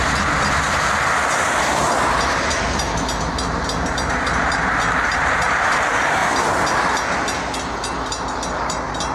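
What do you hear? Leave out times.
A string of Union Pacific diesel locomotives hauling an empty ballast train past at low speed, their engines giving a steady low drone.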